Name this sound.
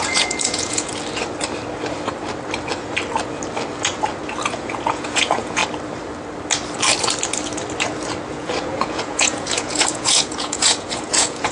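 chewing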